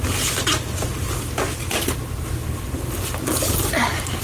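Rustling and handling of school supplies in a backpack: short scrapes and rustles, with one sharp click about one and a half seconds in.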